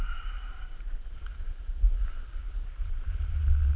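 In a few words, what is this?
wind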